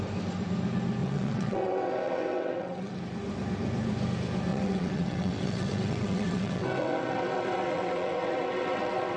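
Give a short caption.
Freight train diesel locomotives approaching and passing over a steady engine rumble.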